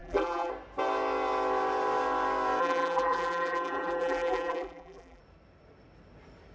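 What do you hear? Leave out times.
Norfolk Southern SD70ACE locomotive's air horn blowing a long blast, a brief short one and another long blast, several notes sounding at once. A low rumble of the approaching locomotive comes before it, and the rumble of the loaded coal train rolling past rises after it.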